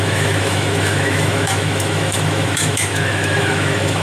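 Perforated metal ladle stirring chicken pieces in thick gravy in a large metal pot, with a few sharp clinks of the ladle against the pot about halfway through. A steady low hum runs underneath.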